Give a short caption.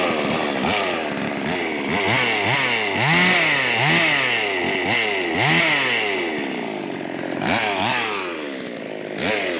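Two-stroke chainsaw engine running with no cutting load, revved up and down again and again in short blips of the throttle, with only brief steady stretches between.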